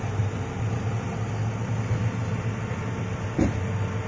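Off-road 4x4 engines idling steadily, a low hum with a constant tone above it. There is one brief knock about three and a half seconds in.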